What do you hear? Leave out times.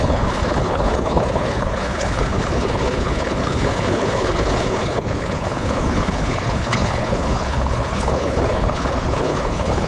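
Dual-sport motorcycle engine running while riding, its low note shifting with the throttle under a steady rush of wind and road noise.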